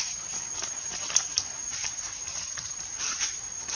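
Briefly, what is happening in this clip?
Steady high-pitched insect drone running throughout, with two spells of brief crackling rustles.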